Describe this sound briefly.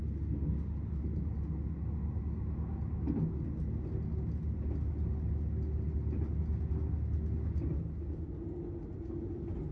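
A moving vehicle running with a steady low rumble and scattered light knocks and rattles.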